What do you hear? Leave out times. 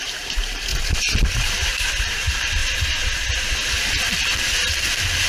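Water rushing and sloshing around a rider sliding down a water-park slide, heard close up on a body-worn camera.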